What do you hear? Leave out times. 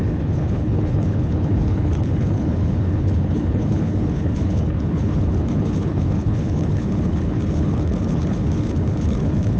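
Jet airliner's engines at takeoff power, heard from inside the cabin during the takeoff roll and climb-out. The noise is loud and steady.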